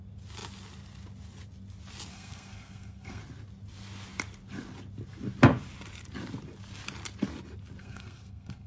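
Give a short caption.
Metallic foil wrapped over a ball of slime crinkling and crackling as fingers press and tear into it. After a short break, slime is squeezed and kneaded by hand.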